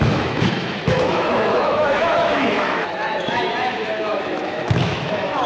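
Shouting voices of players and spectators in an indoor sports hall, with a few sharp thuds of a futsal ball being kicked and bouncing on the hard court near the start and again about four and a half seconds in.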